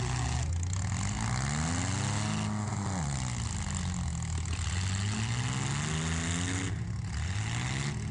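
Compact demolition derby cars' engines running hard, one revving up and falling back twice over a steady mix of engine noise.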